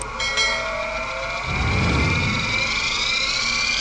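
Belt-driven CNC router spindle, powered by an AC servo motor, speeding up as its speed potentiometer is turned: a whine climbing steadily in pitch. A few sharp clicks right at the start.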